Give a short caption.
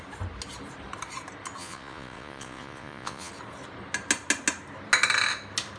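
Metal slotted spoon scraping ghee out of a bowl and knocking against the rim of a small pressure cooker: scattered light clicks and scrapes.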